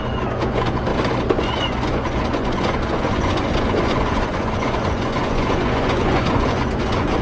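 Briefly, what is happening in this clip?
Motorhome cab while creeping along a gravel track: a low, steady engine hum with the fine crackle of tyres on gravel.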